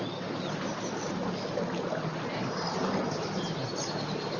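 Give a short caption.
A 250 hp outboard motor running steadily at low speed as a boat is powered onto its trailer, with propeller water churning.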